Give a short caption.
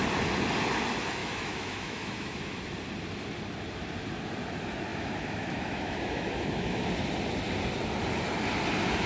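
Ocean surf breaking and washing up the sand.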